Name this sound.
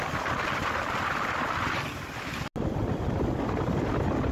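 motorcycle horn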